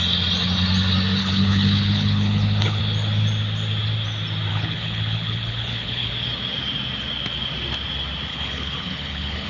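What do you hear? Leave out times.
A motor vehicle passing.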